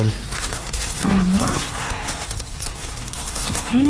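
Aluminium foil crinkling faintly as a foil-wrapped fish parcel is handled, with a short voice sound about a second in.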